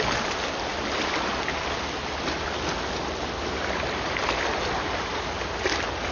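Sea waves washing on a rocky shore, a steady hiss with a low rumble of wind on the microphone.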